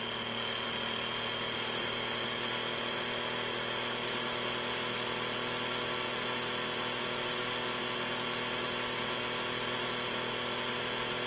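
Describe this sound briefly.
Triumph Street Triple RS's 765 cc inline three-cylinder engine running through its stock exhaust at steady, unchanging revs while the motorcycle cruises, heard from the rider's seat over a steady hiss of wind.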